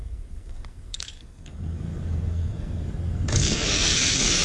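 Die-cast Hot Wheels cars rolling fast down plastic track: a loud rushing rattle begins with a click about three and a half seconds in. Before it, a few light clicks over a steady low hum.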